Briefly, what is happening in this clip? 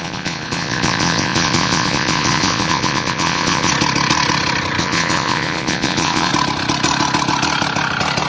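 Husqvarna 65 two-stroke 65cc chainsaw engine: a couple of clicks.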